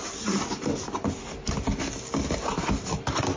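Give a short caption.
Corrugated cardboard box being opened by hand: flaps bending, scraping and rubbing, with irregular knocks of the cardboard.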